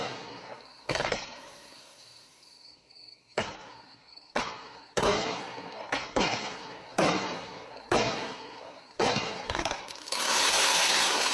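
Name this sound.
fireworks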